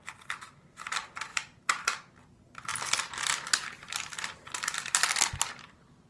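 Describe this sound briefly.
Plastic 3x3 Rubik's Cube being twisted fast by hand, its layers clicking and clacking in quick bursts of turns with short pauses.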